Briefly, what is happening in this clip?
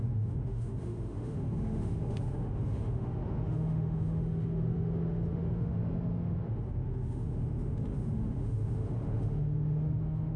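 2014 VW Golf VII R's turbocharged 2.0-litre four-cylinder accelerating hard, heard from inside the cabin over road and tyre roar.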